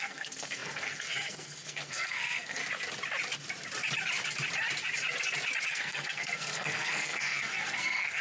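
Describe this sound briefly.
A flock of caged laying hens clucking continuously, many birds calling over one another.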